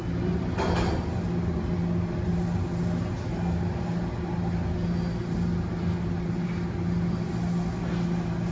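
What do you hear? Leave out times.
Toronto Rocket subway train running at steady speed, heard inside the car: a loud, even hum with a constant low drone over the rumble of wheels on track.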